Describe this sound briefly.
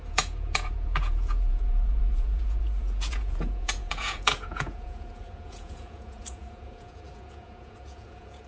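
Gloved hands handling a tablet's LCD panel and frame.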